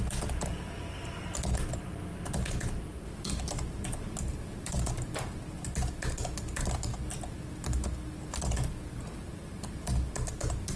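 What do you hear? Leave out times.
Computer keyboard typing: irregular runs of fairly quiet keystrokes with short pauses, a few strokes louder than the rest.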